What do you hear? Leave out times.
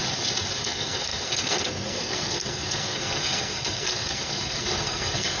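Metal Beyblade top spinning on a large plastic dish, a steady whirring scrape broken by frequent rattling clicks as it skids and knocks across the surface.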